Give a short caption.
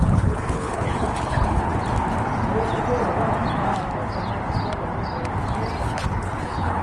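Hoofbeats of a Friesian horse loping on arena dirt, over a steady background of indistinct voices.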